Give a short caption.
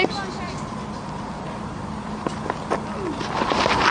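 Women cricketers' voices calling out on the field in short high shouts.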